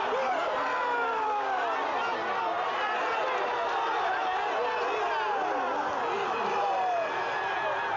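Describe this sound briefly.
Football spectators shouting and cheering with many voices at once after a goal.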